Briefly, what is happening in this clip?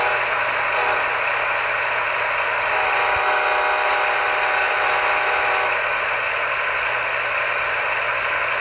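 Model train running along its track, a steady mechanical clatter and whir of wheels and motor picked up close by a camera riding on the train.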